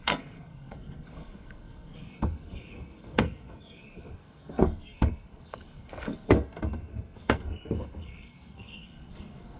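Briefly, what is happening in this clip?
Sharp knocks and metallic clunks of a 2015–17 Mustang's hood being lowered and handled onto a newly fitted hood pin.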